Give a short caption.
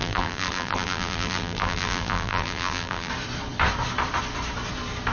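Chalk writing on a chalkboard.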